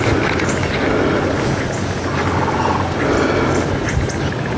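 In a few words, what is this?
turkey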